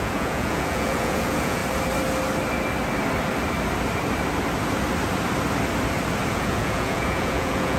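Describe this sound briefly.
Sonny's conveyor tunnel car wash running: water spraying and cloth wash brushes spinning against a car, a steady rushing noise with a faint steady hum underneath and a few small clicks.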